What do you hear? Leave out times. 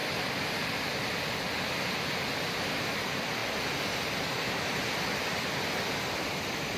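Steady rushing of a swollen, flooding river, muddy floodwater churning at high flow.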